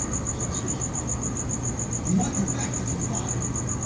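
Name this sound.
cricket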